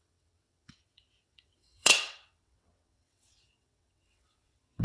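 Maxace Titanis folding knife handled: a few faint clicks, then a loud, sharp metallic snap with a brief high ring as the blade is flicked into place. Near the end comes a heavier knock with a lower, longer ring as the knife is set down on the table.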